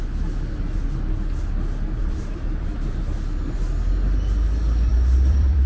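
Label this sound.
bus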